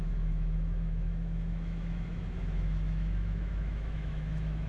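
MAN semi-truck's diesel engine running with a steady low hum at low revs as the truck rolls slowly, heard from inside the cab.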